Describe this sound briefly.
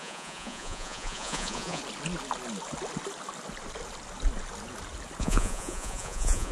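Shallow river water running over a stony riffle.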